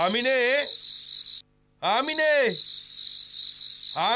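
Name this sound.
cricket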